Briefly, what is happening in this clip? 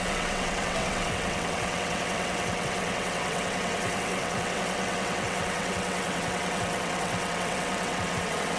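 GMC Denali truck's V8 engine idling steadily, heard from the open engine bay, running so the transmission fluid circulates through the cooler built into the newly fitted AC condenser while its line fittings are checked for leaks.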